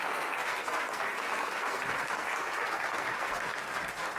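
Audience applauding: many people clapping at once, steady throughout.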